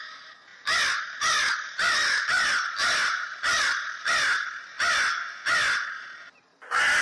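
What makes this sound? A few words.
crow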